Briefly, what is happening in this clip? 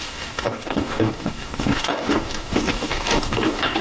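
A loosened alternator on a Nissan 300ZX engine being worked by hand in its mounting bracket, giving irregular clicks and light metal knocks.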